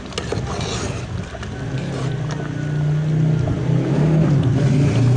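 Thick lechon paksiw sauce boiling hard in an uncovered pot, a low bubbling that grows louder through the second half. A brief clatter and hiss near the start as the lid comes off.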